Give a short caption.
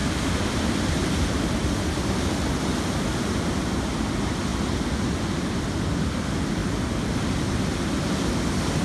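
Ocean surf breaking and washing over a rock jetty and up the sand.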